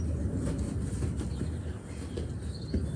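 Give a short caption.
A football being kicked on grass: a few short thuds.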